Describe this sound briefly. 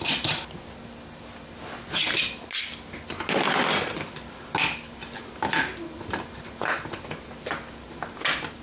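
Parts of a wooden bar clamp being handled and fitted together: irregular light knocks and clicks of plywood pieces and a threaded steel rod.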